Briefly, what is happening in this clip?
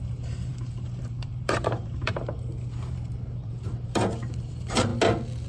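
Metal tongs clicking and scraping against the grill grate and the dish now and then as grilled shrimp and bratwursts are handled, over a steady low hum.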